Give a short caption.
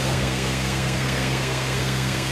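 Outboard motor of an inflatable boat running steadily at a constant pitch, over the rush of fast river water and rapids.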